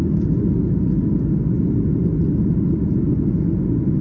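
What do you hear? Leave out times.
Steady low rumble of a Boeing 737-8 MAX in flight, heard inside the cabin: the CFM LEAP-1B engines and the rush of air, even and unchanging.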